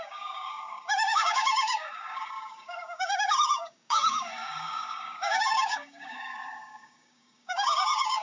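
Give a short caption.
Common loon calling: bouts of loud, quavering, wavering call phrases separated by two short pauses.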